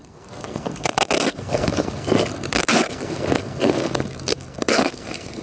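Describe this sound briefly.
Geotextile fabric crinkling and rustling as the roll is pulled and unrolled over gravel.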